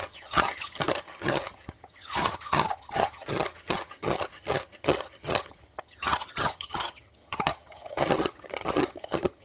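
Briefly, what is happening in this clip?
Shaved ice dusted with matcha powder being bitten and chewed close to a clip-on microphone.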